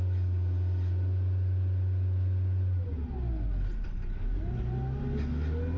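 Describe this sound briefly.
Kioti RX7320 tractor's four-cylinder diesel engine heard from inside the cab, working hard as the front loader pushes a heavy slash pile of logs and brush. Its pitch sags and recovers several times as the load comes on and eases.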